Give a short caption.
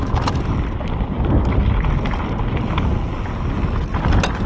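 Mountain bike descending a rocky dirt trail: tyres crunching over gravel and loose stones, the bike rattling, and wind rushing over the microphone.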